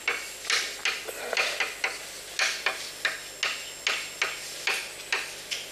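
Chalk striking and writing on a blackboard: a run of sharp, irregular clicks, about three or four a second, thinning out near the end.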